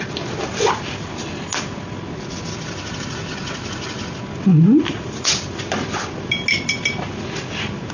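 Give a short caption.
Scattered clicks, taps and small metallic clinks of craft tools being picked up and set down on a work table.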